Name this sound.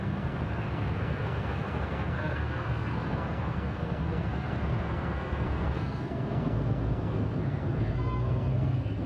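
car horn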